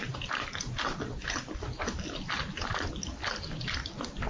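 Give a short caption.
Close-miked biting and chewing of skewered fish cake (eomuk) coated in thick spicy red sauce: a steady run of irregular sharp mouth clicks.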